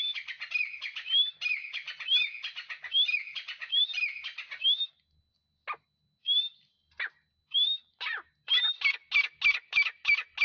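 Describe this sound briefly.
Grey francolin calling.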